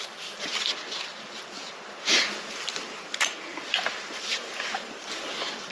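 Aluminium beer can being picked up and handled: a few light clicks and knocks, the sharpest about three and a half seconds in, with a short rustle just before.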